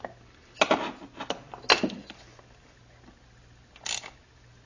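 Short metallic clinks and scrapes as the Honda CB750's finned oil filter housing is worked by hand against the engine's crankcase to line it up and start its thread, in a few brief clusters about one, two and four seconds in.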